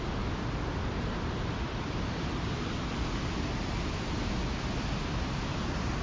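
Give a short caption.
Large waterfall in heavy flow: a loud, steady rush of falling water.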